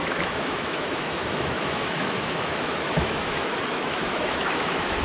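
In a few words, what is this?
river rapids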